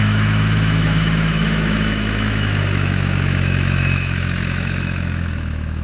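An engine running steadily at idle, a low droning hum whose note shifts lower about two and a half seconds in.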